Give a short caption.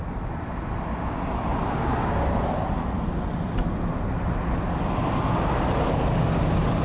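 Loaded logging trucks passing on a highway.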